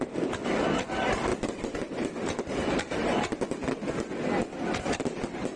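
Fireworks display in rapid succession: shells bursting and crackling overhead, many sharp reports a second with no pause.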